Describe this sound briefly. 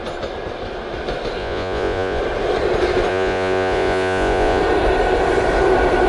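Electric commuter train running past on the line, its rumble growing steadily louder as it comes near, with a steady whine over it.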